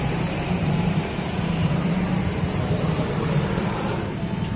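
Steady low engine hum of street traffic, with motor vehicles running close by.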